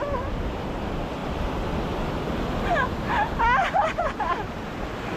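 Waves breaking on a sandy shore, with a steady low wind rumble on the microphone. Short, high, wavering calls come through twice, once near the start and again about two and a half to four and a half seconds in.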